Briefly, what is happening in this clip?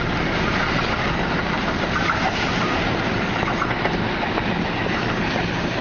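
NJ Transit Arrow III electric multiple-unit train accelerating away past the platform, its wheels running loudly over the rails, with a faint electric motor whine climbing slowly in pitch.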